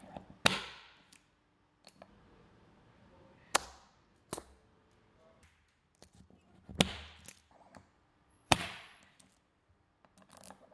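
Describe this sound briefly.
Böllhoff TB-M spring-tension tang break-off tool firing into HELICOIL thread inserts in a metal block.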